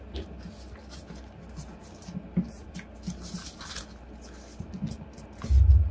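Origami paper rustling and crinkling softly in short scrapes and ticks as fingers pinch and press small crimp folds into it. A dull low thump against the table about five and a half seconds in.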